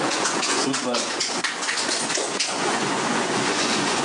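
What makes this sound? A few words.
applause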